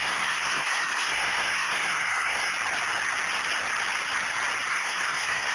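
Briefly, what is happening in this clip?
Audience applauding.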